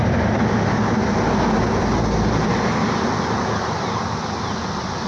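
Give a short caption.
A vehicle passing by.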